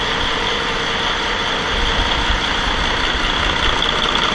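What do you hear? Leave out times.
Mercedes-Benz OM-460LA inline-six turbo diesel idling steadily on a test stand, with occasional louder low bumps.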